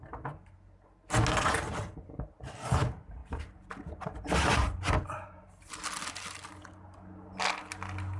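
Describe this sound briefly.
Handling noise close to the microphone: several loud bursts of rubbing and knocking.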